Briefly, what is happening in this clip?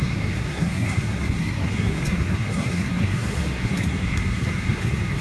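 Steady low rumble of an airliner cabin while the plane stands parked at the gate.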